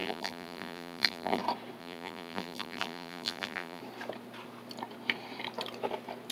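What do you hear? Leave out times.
A person chewing a mouthful of chili close to the microphone: faint, irregular mouth clicks and smacks.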